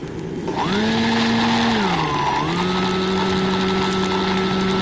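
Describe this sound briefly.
Mini Skywalker RC plane's electric motor and propeller buzzing in flight.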